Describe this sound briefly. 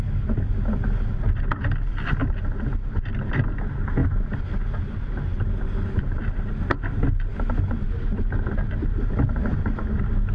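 Water rushing along the hull of a racing sailboat heeled hard over in choppy seas, with wind buffeting the microphone.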